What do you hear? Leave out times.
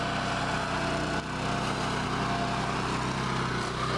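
BCS 749 walk-behind tractor's 13 hp Honda gas engine running under load as its 26-inch Berta flail mower chops through dry cornstalks and cowpea vines.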